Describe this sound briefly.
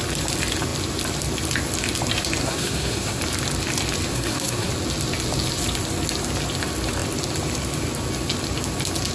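A few light clicks.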